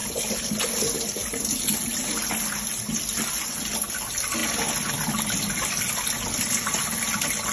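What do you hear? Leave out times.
A kitchen tap running steadily into a sink, the water splashing.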